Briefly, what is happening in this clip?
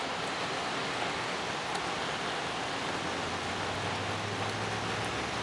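Steady rain falling during a thunderstorm.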